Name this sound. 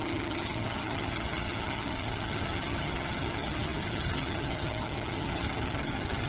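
diesel engine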